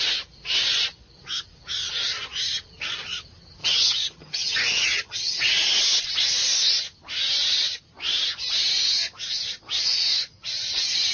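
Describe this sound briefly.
Mongoose calls.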